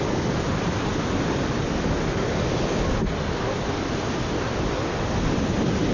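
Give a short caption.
Steady rushing of a fast mountain creek, an even wash of noise.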